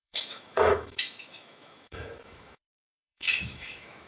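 A handful of sharp knocks and clicks with silence between them. The loudest is a heavy thud about a second in, followed by lighter clicks and two softer knocks later on.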